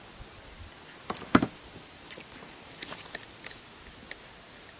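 A few scattered light clicks and knocks over a quiet background. The loudest is a dull knock about one and a half seconds in.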